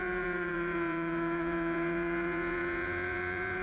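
Honda sport bike's engine running hard at high revs under full throttle, heard onboard: a steady high-pitched howl whose pitch dips slightly and then recovers, with wind noise beneath it.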